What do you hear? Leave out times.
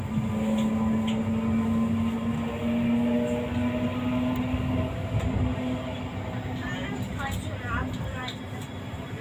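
Tram running, heard from inside the passenger car: a pitched electric whine from the drive comes and goes in stretches over the steady rumble of the wheels on the rails.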